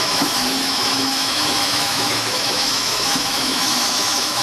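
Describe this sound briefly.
Lely milking robot running with its teat cups on a cow's udder: a steady, loud hiss from the milking machine.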